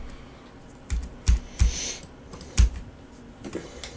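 A handful of separate sharp clicks or taps, about five spread between one and three seconds in, with a short soft hiss near the two-second mark.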